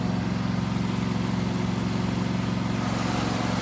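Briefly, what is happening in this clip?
John Deere LA120 Automatic lawn tractor engine running steadily.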